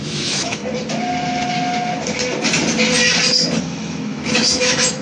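ATM cash dispenser whirring in several mechanical runs as it counts out and pushes banknotes through the cash slot, with a steady beep lasting about a second, starting about a second in.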